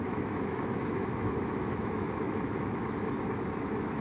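Crane truck's diesel engine running steadily, powering the truck-mounted hydraulic crane during a lift of a heavy cabin.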